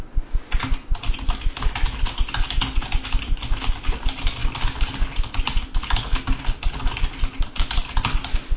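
Typing on a computer keyboard: a steady run of quick, even keystrokes at about six a second, a sentence typed out without a break.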